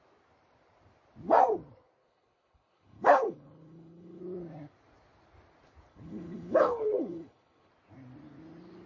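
Beagle barking: three loud single barks about two seconds apart, with lower, drawn-out pitched calls between them and a long low call near the end.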